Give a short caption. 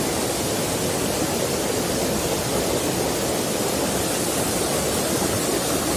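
Rocky mountain stream rushing and tumbling over boulders in a small cascade: a steady, even rush of water.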